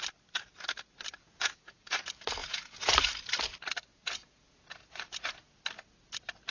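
Small metal tools clicking and clinking against a bomb as it is being defused, a few sharp clicks a second at uneven intervals, with a louder clatter about three seconds in.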